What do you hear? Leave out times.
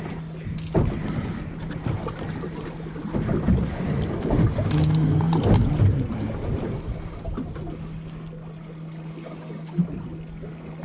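Boat engine idling with a steady low hum, with wind buffeting the microphone.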